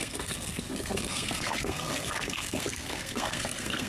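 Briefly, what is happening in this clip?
Water pouring and trickling from a trap outlet into a woven bamboo basket, with irregular small splashes and patters as small fish drop in and flap against one another.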